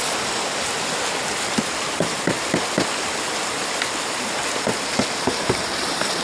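Hollow knocks of a tool against a wooden dugout boat, each with a short ringing tone: four in quick succession about one and a half to two and a half seconds in, then four more about four and a half to five and a half seconds in, over a steady rush of floodwater.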